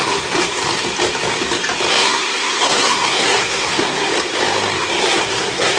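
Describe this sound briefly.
Electric hand mixer running steadily, its beaters working an egg into thick pumpkin bread batter in a stainless steel bowl.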